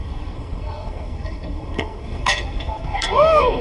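A softball bat strikes the ball with a single sharp crack about two and a half seconds in, on a hit the game scores as a triple. A spectator's shout rises and falls just after it, over a steady low rumble.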